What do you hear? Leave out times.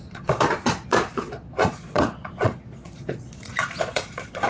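Plastic wrapping crinkling and cardboard rustling as a Bowman Chrome hobby box of baseball cards is unsealed and its foil packs pulled out. The sound comes in irregular bursts of crackling and clicks.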